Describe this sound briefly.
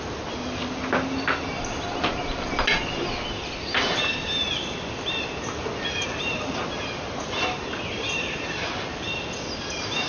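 Songbirds chirping steadily in the background, with a few sharp clacks and scrapes of a shovel working loose sawdust.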